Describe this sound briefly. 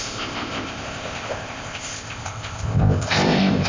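Dump truck's engine running steadily while its raised bed empties a load of dirt.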